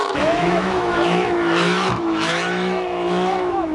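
A car engine held at high revs, its pitch wavering slightly up and down.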